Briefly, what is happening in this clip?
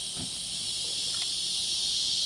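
A dense, high-pitched daytime insect chorus, a steady hiss-like buzz that slowly grows louder, over a faint low hum.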